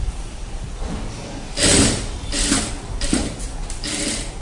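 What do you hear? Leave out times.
Cloth rustling in several short bursts as embroidered dress fabric is shifted and laid out by hand at a sewing machine, over a low steady hum.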